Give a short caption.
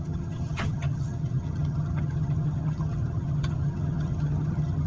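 Engine of a 2015 Audi S3, a turbocharged 2.0-litre four-cylinder, heard from inside the cabin while it drives slowly: a steady low drone over tyre noise, with a few sharp clicks.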